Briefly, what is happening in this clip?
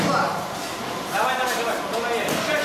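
Foam chanbara swords and shields clashing, a run of irregular thuds and slams as blows land on the round shields and padded gambesons, with voices throughout.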